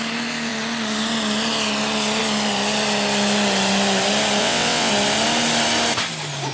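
Pro Stock pulling tractor's turbocharged diesel engine running flat out under full load as it drags the sled, a loud steady note that wavers slightly. About five and a half seconds in, the note breaks off and falls in pitch as the engine comes off the throttle at the end of the pull.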